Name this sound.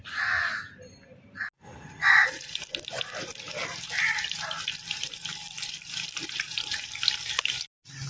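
water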